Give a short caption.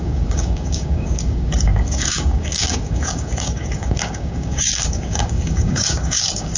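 A cat crunching on a dried capelin (shishamo) treat.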